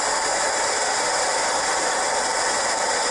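A steady, even rushing noise that does not change, with no speech over it.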